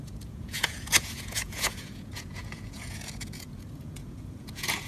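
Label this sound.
scissors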